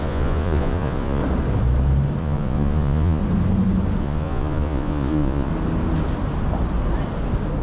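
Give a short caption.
Busy city street: steady rumble of road traffic from cars, vans and taxis.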